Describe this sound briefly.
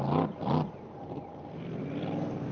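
Supercharged V8 engines of hot-rod drag boats running hard on the water, the engine note rising and falling as the throttle works.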